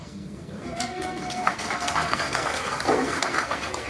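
Audience applauding, with voices mixed in. The clapping starts about a second in and dies away near the end.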